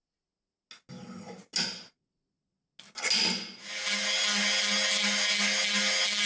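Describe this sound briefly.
Rotary tool on a flexible shaft spinning a sanding drum against a small metal part.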